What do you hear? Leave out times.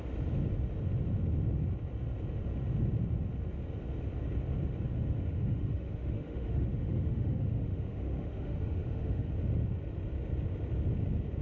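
Motorcycle engine running steadily under way, mixed with a gusty low rumble of wind on the microphone.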